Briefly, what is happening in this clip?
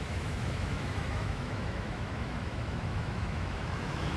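Steady road traffic on a busy multi-lane avenue: cars, jeepneys, trucks and motorcycles passing in a continuous wash of engine and tyre noise, heaviest in the low end.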